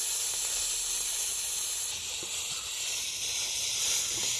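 Steady hiss of the lit firework or fuse burning at the top of a model volcano, shifting slightly in tone about halfway through.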